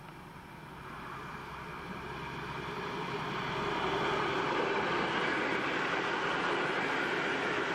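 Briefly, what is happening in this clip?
Class 218 diesel-hydraulic locomotive and its coaches passing at speed.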